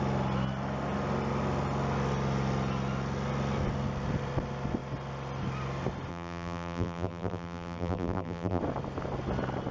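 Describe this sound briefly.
John Deere 1050 compact tractor's three-cylinder diesel engine running steadily, heard from close by on the tractor while it pulls a plow through the soil.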